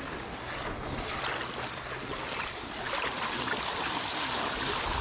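Steady outdoor noise of flowing river water and wind on the microphone, with a low steady hum underneath.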